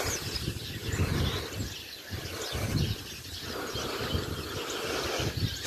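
Outdoor wind rumbling unevenly on the microphone over an open field, with a few faint bird chirps, and a sudden louder rush of noise near the end.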